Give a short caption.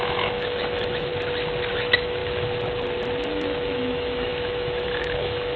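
Outdoor bush ambience: a steady hum under a background hiss.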